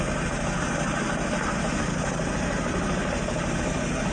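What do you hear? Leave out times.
Helicopter flying with its rotor and engine running, a steady rapid rotor chop that holds at an even level.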